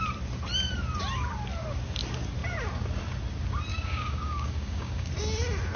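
Newborn kittens mewing faintly: a string of about half a dozen thin, high cries, several sliding down in pitch, the calls of kittens waiting for their absent mother to return to nurse.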